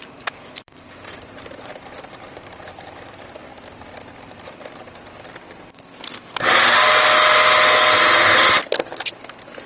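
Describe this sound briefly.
Small milling machine's spindle motor running while a twist drill bores holes in an aluminium block.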